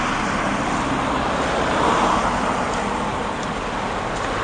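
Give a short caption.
Traffic on a wet, slushy street: car tyres hissing on the melting snow, swelling and fading slowly as vehicles pass.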